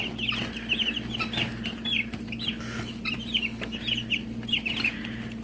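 A brood of young meat-bird chicks peeping, many short high chirps following each other without pause, over a low steady hum.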